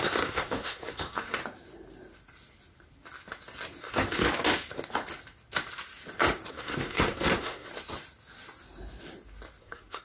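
Stacked sheets of A4 office paper being leafed through and turned by hand, giving short, irregular rustles and crinkles with a pause of over a second about a third of the way in.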